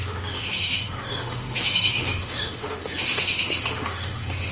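A bird calling over and over, about every second and a half; each call is a short falling whistle followed by a harsh, buzzy rattling note. A steady low hum runs underneath.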